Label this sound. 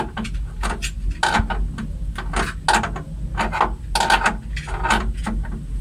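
handling noise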